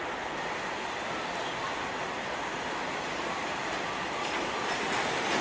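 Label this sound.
train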